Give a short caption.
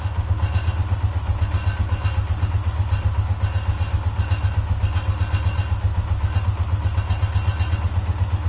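Honda CGL 125's air-cooled single-cylinder four-stroke engine idling steadily on its stand, an even, rapid low pulse of exhaust beats with no revving.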